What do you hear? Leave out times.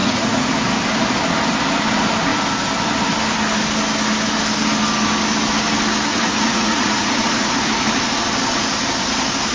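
Norwood LumberMate 2000 portable bandsaw mill running steadily: its engine drones while the band blade saws through an elm log, with a constant high hiss over the engine.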